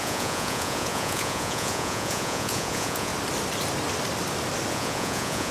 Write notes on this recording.
dripping tree sounds in the quietude of Olema Valley near Point Reyes